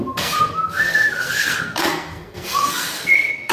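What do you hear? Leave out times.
A person whistling a tune in short held notes, with several rasping scrapes of a drywall knife working joint compound against a mud pan and the wall in between.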